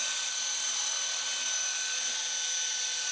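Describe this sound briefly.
Small electric RC helicopter in a hover: a steady, high-pitched whine from its motor and spinning rotors.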